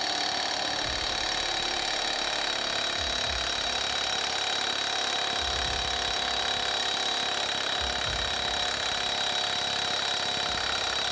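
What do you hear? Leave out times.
Milwaukee 2767 M18 cordless impact wrench hammering continuously at full power, driving an exhaust pipe stretcher in stainless steel pipe.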